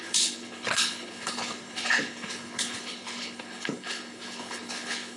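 About five separate light knocks and clinks of things being handled in a kitchen, over a steady low hum.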